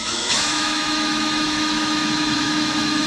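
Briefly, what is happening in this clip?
Cordless drill boring a pilot hole into a hardened-steel table saw blade.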